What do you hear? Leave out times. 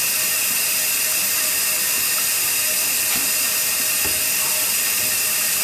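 Kitchen faucet running into a stainless steel sink.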